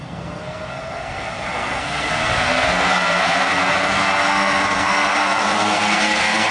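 A homemade quadcopter's four small electric motors and propellers spinning up. The sound cuts in abruptly, rises in pitch and loudness over about three seconds, then holds a steady, loud buzzing whine as the craft lifts off.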